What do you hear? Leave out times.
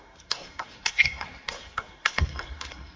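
Table tennis rally.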